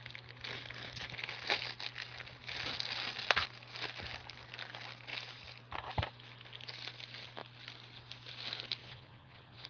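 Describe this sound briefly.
Plastic packaging crinkling and rustling as a plastic courier mailer is torn open and the clear plastic bag inside is handled.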